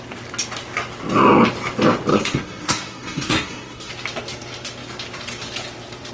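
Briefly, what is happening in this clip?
Puppies chewing on bully slices: scattered small gnawing clicks and crunches.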